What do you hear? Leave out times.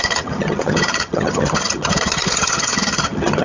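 A machine hum.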